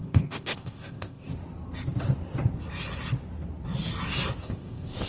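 Hands handling and rubbing something close to the microphone: a run of soft scrapes, rustles and small clicks, with a louder scratchy rustle about four seconds in.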